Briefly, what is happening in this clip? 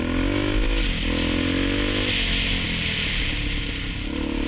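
Dirt bike engine running under way on a gravel road: the pitch climbs as it accelerates and drops back at each gear change, several times over.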